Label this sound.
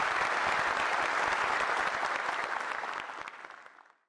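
applause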